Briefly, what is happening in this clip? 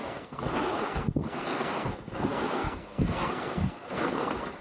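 Wind rushing and buffeting over the microphone of a skier's body-mounted camera during a fast descent, mixed with skis scraping and chattering across firm, rough spring snow through the turns.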